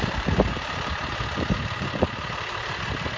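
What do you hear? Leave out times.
Hino J08C six-cylinder diesel truck engine idling steadily, with wind buffeting the microphone.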